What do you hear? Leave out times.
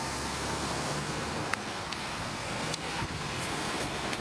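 Loud, steady rush of outdoor city noise, like road traffic, with a few short clicks through it.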